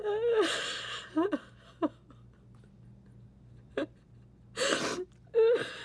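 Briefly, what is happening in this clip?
A woman sobbing.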